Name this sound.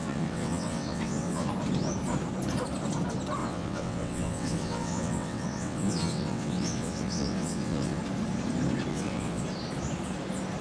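bird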